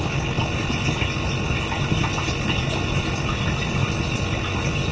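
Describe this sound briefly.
Steady rush of running water that goes on without a break, with faint steady hum tones underneath.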